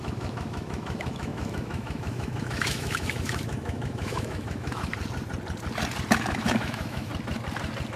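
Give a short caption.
A small engine running steadily with an even, fast pulse, off to one side, with a few splashes of hands scooping mud and water.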